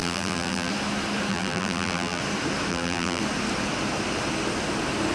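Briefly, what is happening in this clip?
Steady cabin noise of a moving vehicle driving on a rain-soaked road: a constant hiss of tyres on water with a low engine hum underneath.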